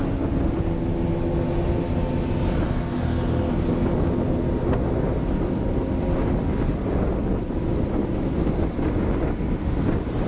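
Motorcycle engine running steadily at cruising speed, its hum clearest in the first few seconds, under heavy wind rumble on the rider's microphone.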